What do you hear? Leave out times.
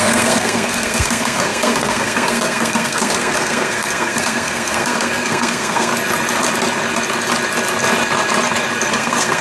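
Electric meat grinder running with a steady motor hum while its auger and cutting plate grind rubber bouncing balls, with constant crackling and clicking.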